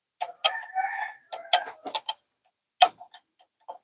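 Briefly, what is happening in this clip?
A 3/4-inch wrench working the steel fittings of a DT12 transmission's range-selection air lines: a series of short, irregular metallic clicks and clinks.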